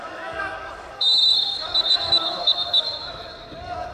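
Referee's whistle: one long shrill blast starting about a second in, pulsing several times before it fades, stopping the action. Crowd voices run underneath.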